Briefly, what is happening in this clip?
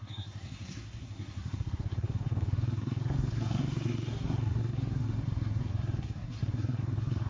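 Motorcycle engine running under way with wind noise on the microphone.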